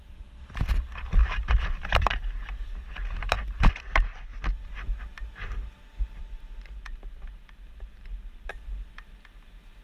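Close handling noise on a body-worn action camera: a flurry of knocks and clicks with a low rumble over the first half, then sparser ticks and rubbing as the cyclist sorts out his gear.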